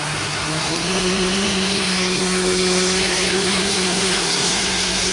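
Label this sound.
CNC machine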